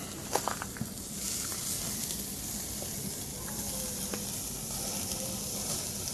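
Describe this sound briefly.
Slices of marinated deer heart sizzling on a charcoal grill grate.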